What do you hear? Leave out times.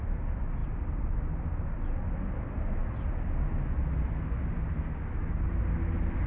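Outdoor ambience: a steady low rumble with a few short bird chirps scattered through it.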